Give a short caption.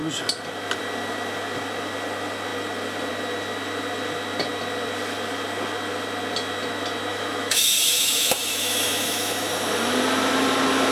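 TIG welding arc on stainless steel: after a few knocks and a short burst of hiss.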